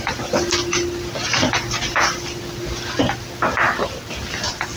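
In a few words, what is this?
clicks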